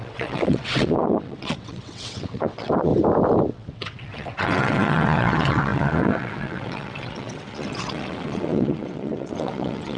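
Wind buffeting the microphone and water splashing around a boat hull on open sea, in uneven gusts. About halfway through, a louder steady rush with a low engine-like hum sets in and then eases off.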